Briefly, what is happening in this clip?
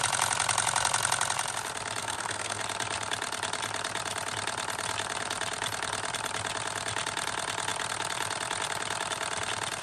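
Ernst Plank model 681/1 water-cooled toy hot air engine running and driving a toy hammer mill by a string belt.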